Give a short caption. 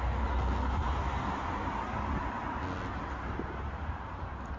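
City street ambience.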